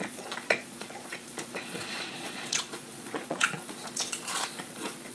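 Close-miked chewing of a mouthful of spicy crispy chicken sandwich: irregular wet smacks and short crunchy clicks from the mouth.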